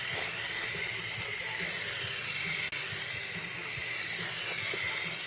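Handheld paint sprayer spraying paint in a steady hiss, with a momentary break about two and a half seconds in.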